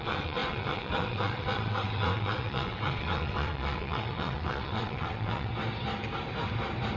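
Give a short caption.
O gauge model passenger train rolling past on the layout track: a steady rolling rumble from the cars' wheels.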